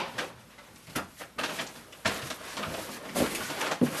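Handling noises from a room being searched: a scattered run of knocks, clicks and rustles, with the sharpest knock about three and a half seconds in.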